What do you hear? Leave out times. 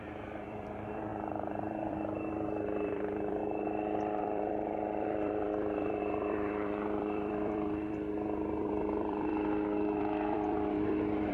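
A propeller airplane flying over: its engine and propeller drone grows louder.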